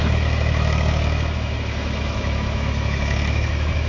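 Eicher 380 three-cylinder diesel tractor engine running steadily under load in first gear, pulling a trolley heaped with soil.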